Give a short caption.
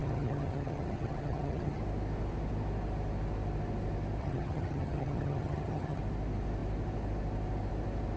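Steady cabin drone of a Cessna 172 in a glide, its four-cylinder engine throttled back to idle for a simulated engine failure. It stays even, with no change in power.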